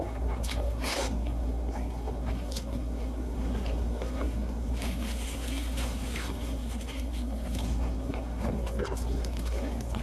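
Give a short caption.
Close-up chewing and biting of crispy fried chicken fillet and rice eaten by hand, with scattered crunches and wet mouth clicks over a steady low hum.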